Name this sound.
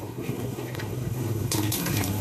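vehicle engine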